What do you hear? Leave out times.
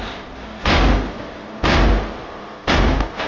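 Matam, rhythmic chest-beating for a noha.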